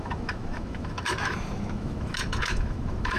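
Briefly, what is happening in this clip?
Irregular metallic clinks and taps as bolts are worked through the metal mounting bracket of a FlexStep Pro boat-trailer step.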